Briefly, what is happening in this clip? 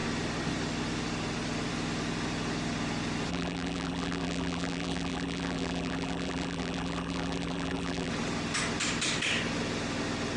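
A steady low hum.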